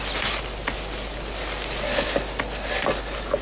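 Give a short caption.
Sharp chops of a blade cutting through leafy swamp plants on a board.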